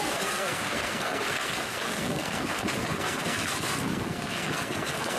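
Bulger's Hole Geyser erupting: hot water bursting up from its pool and splashing back down in a continuous, irregular spatter.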